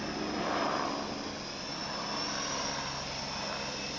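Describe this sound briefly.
Flying Gadgets T43 coaxial-rotor RC helicopter in flight: a high whine from its electric motors with rotor buzz.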